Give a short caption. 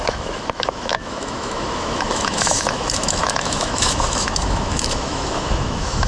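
Via ferrata gear.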